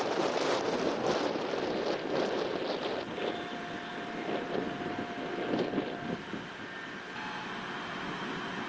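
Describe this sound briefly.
Road traffic passing on a busy street, a steady engine-and-tyre noise that swells now and then.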